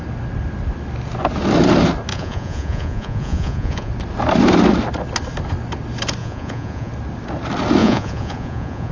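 Steady low machine hum, broken by three short noisy rushes about three seconds apart, with a few light clicks in between.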